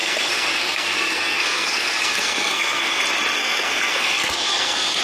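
Water streaming from open taps on PVC pipe branches into plastic buckets, a steady rushing splash, with the 0.5 HP water pump motor running under it. Two brief knocks partway through.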